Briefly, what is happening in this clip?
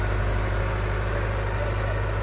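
Diesel engines of a backhoe loader and a tractor running side by side close by, a steady low drone with no break.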